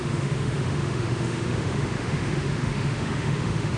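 A motor vehicle's engine running with a steady low hum, over a background hiss of outdoor noise.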